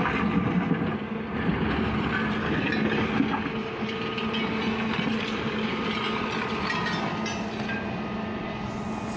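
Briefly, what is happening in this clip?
Electric-drive Caterpillar hydraulic excavator digging rock: a steady hum from its electric motor and hydraulic pump, with the bucket scraping and rocks crunching and knocking.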